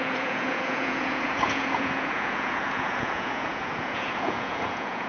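City road traffic with cars driving past, with a steady low hum that stops about two seconds in. A sharp click a little over a second in is the loudest moment, with fainter clicks after it.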